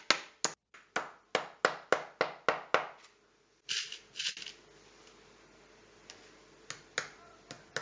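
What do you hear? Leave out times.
A cobbler's hammer tapping tacks into a leather sole on a shoe last.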